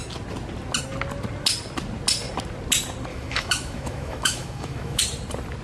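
A toddler's squeaky shoes squeaking with each step: about ten short, high squeaks, evenly spaced at walking pace.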